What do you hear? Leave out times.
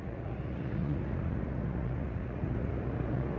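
Motor scooter running under way in city traffic, with other motorcycles' engines around it.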